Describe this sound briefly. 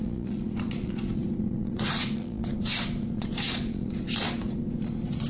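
Ganzo G728 folding knife blade slicing through thin advertising paper: some twenty quick, crisp cutting strokes at an irregular pace, with a short pause early on. The blade goes through cleanly, the sign of a sharp factory edge.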